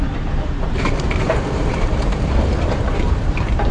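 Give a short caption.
Steady low rolling rumble with many scattered sharp clicks, the running noise of an airport moving walkway and rolling luggage.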